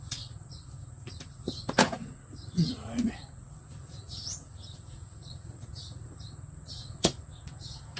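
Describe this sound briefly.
Mahjong tiles clacking on a felt-topped table as players draw and discard, sharp irregular clicks throughout, over a steady low hum.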